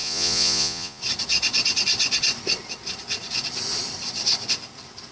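Small brush scrubbing inside a steel lock case: a run of quick, scratchy strokes, fastest about one to two seconds in, with a few scattered strokes before and after.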